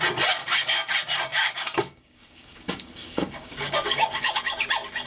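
Hacksaw cutting through a brass pin rod clamped in a steel vise. Rapid back-and-forth strokes for about two seconds, a short pause broken by two single strokes, then steady sawing again from about three and a half seconds in.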